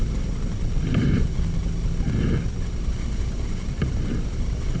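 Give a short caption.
Low rumbling handling noise from the sewer camera rig.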